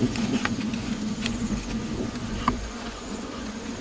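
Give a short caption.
Wild honey bees buzzing on their exposed comb: a steady low hum of the clustered swarm.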